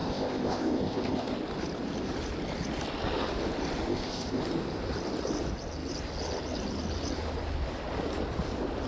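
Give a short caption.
Sea waves washing against the shore, a steady surf wash with a low wind rumble on the microphone.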